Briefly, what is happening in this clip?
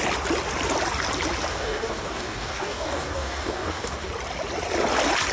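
Water rushing steadily through a breach cut in a beaver dam as the pooled canal drains.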